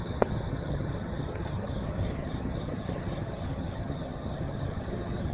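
Low, steady rumble of a freight train moving away down the track, with a sharp click about half a second in and another near the end.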